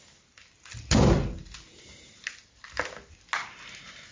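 A single heavy thunk about a second in, dying away quickly, followed by a few faint small clicks.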